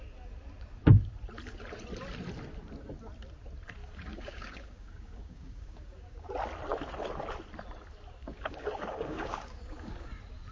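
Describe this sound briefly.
Kayak paddling: the paddle blades dipping and pulling through the water, with splashing strokes in a few short spells.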